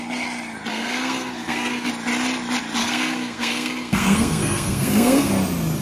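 Diesel pickup truck engine held at high, steady revs, then revving up and down after an abrupt change about two-thirds through, with a deep rumble near the end.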